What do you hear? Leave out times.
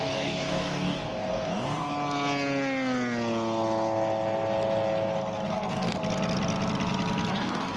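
Several large radio-controlled WW2 warbird models flying passes together, their propeller engines running at once, each note rising and falling in pitch as the planes come and go.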